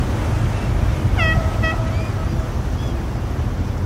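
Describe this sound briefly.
Gull calling over a faint low wash of surf.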